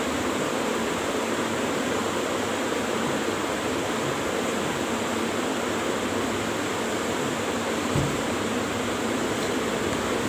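Steady, even hiss of background room noise, with one brief low thump about eight seconds in.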